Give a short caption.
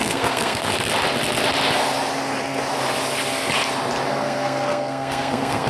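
Vacuum cleaner running steadily through a crevice tool, sucking up dust and small hard debris (beads and crystals) from a shag rug. The debris crackles and rattles up the tool in dense, uneven bursts over the motor's steady hum.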